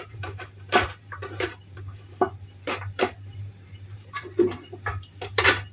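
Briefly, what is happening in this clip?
Irregular clicks, taps and light knocks of a baking dish and other kitchenware being moved and set down, over a low steady hum.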